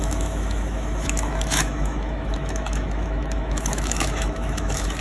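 Clear plastic bag wrapping rustling and crinkling as a boxed product is handled and lifted out of a cardboard carton, with one sharper crackle about one and a half seconds in. A steady low hum runs underneath.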